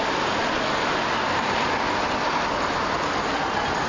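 Loud, steady rumble of road traffic, with a faint whine running through it.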